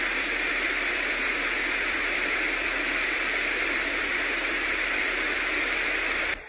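Floodwater rushing down a street as a fast torrent: a loud, steady roar of water. It cuts off abruptly near the end.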